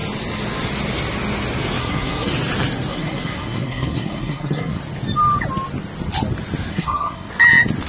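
A tūī singing: from about halfway through, a run of short notes at different pitches, whistles and sharp clicks, the loudest about seven and a half seconds in, over a steady low rumble.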